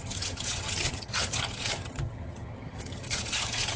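Trading cards and a foil pack wrapper being handled: a series of short, irregular rustles and crinkles, with the loudest near the end.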